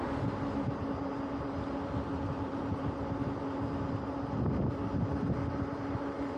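Riding an electric mountain bike at about 25 mph: wind rushing over the camera microphone with tyre noise from the asphalt and a steady low hum, with a few heavier buffets of wind about four and a half seconds in.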